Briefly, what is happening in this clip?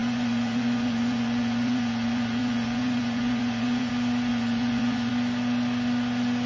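A steady electric hum with an even low drone, like a kitchen fan or appliance running.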